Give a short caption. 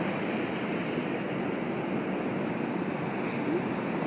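Steady rushing of a cruise ship's churning wake below the stern, mixed with wind on the open deck.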